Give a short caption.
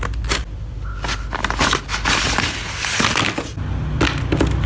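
Paper rustling and crinkling as a handmade paper blind bag is handled and opened and folded paper cards are pulled out and unfolded, with small tears and sharp taps and clicks.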